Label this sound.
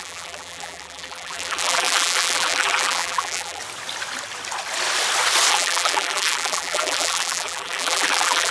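waves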